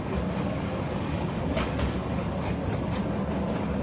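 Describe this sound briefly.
A miniature ride-on train running along its track, heard from aboard the open carriage: a steady rumble of wheels and running gear with scattered clicks from the rails.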